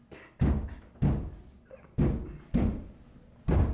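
A fist pounding on a wall, about six heavy thumps at an uneven beat.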